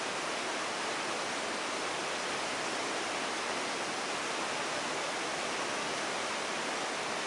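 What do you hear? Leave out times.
Whitewater rapids of a river in high water, rushing steadily and evenly over boulders with no let-up.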